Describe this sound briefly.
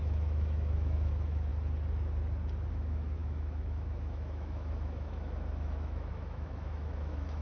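A motor vehicle's engine idling close by, a steady low rumble.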